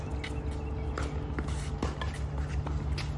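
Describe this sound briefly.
Tennis balls being struck by racquets in a doubles rally.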